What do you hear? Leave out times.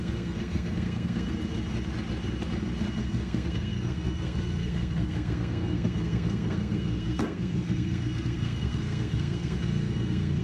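Rallycross car's engine idling steadily.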